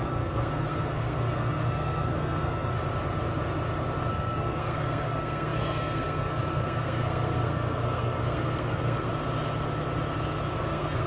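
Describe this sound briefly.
15 HP Dantco bow-tie mixer running unloaded: its motor turns the disperser shaft and bow-tie blade with a steady low hum and a steady whine.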